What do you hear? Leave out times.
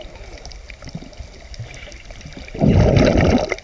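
Water sloshing and bubbling around a camera held just under the surface, muffled, with scattered small clicks.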